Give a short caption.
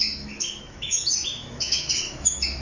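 Several European goldfinches twittering in an aviary, with many short, high chirps overlapping without a break.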